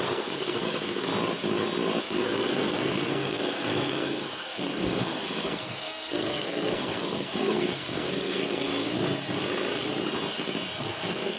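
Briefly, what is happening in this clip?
Electric hand mixer running steadily.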